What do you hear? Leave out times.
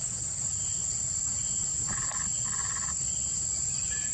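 Steady high-pitched drone of insects, over a low rumble.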